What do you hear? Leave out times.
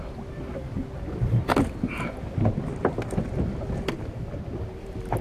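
Background sound aboard a small fishing boat at sea: a steady low rumble and water noise.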